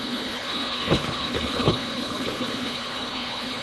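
1500-watt heat gun running steadily with a blowing hum and a high whine, heating a PVC drain pipe to soften it for bending. Two brief knocks about one and two seconds in.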